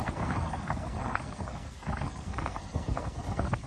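Wind buffeting the microphone in uneven gusts, with the steady rush of a fast-flowing river beneath.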